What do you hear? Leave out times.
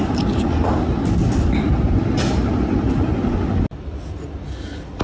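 Close handling noise, a low rustling rumble with small ticks, as a bottle cap is turned over in the hand in front of a phone microphone. It cuts off suddenly, and a few sharp clicks follow as an aerosol spray can is handled.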